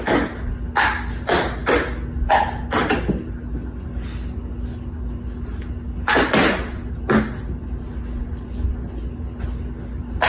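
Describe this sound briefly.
Table-tennis ball clicking sharply as it is struck with a paddle and bounces on the table: a quick run of about a dozen clicks, a pause, two more.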